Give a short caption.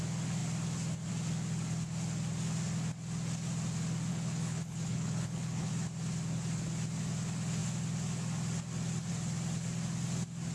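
Malibu wake boat's inboard engine running with a steady low hum as it tows a wake surfer, over the rushing wash of the wake and wind on the microphone.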